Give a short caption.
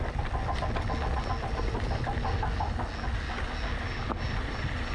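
Santa Cruz Bronson mountain bike rolling down a rocky dirt trail: steady, rumbling wind buffeting on the bike-mounted camera's microphone, with tyre noise and rattling from the bike over the rough ground.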